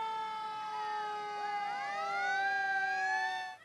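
Fire truck horns blowing one long steady chord while the truck's siren winds up, rising in pitch through the middle. It cuts off abruptly near the end.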